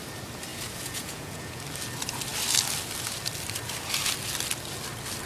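Rustling and crackling through leafy ground cover and dry fallen leaves, in short irregular bursts that start about halfway through.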